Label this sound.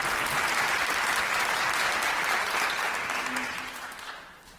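applause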